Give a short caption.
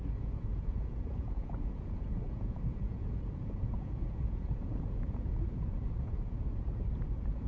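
Steady, deep underwater rumble: a continuous low noise with no breaks, and a few faint small ticks over it.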